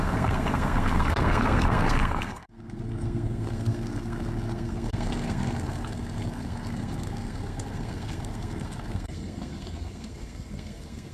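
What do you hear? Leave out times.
Red wine with dried figs bubbling at a full boil in a stainless pot, a dense crackling hiss of bursting bubbles.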